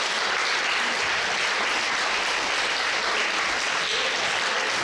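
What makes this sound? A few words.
applause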